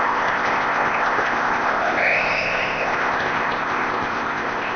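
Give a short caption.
Concert hall audience applauding steadily, with a few short high calls rising briefly over the clapping.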